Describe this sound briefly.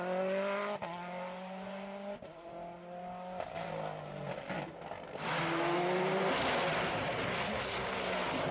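Mini RRC rally car's turbocharged four-cylinder engine at full throttle, its pitch climbing and dropping again and again as it shifts up, brakes and accelerates out of tight bends.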